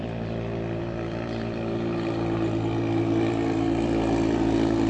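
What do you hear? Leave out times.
Modified Yasuka 500 boat engine, fitted with a PWK 35 carburettor and a custom camshaft, running flat out at steady revs on a racing boat.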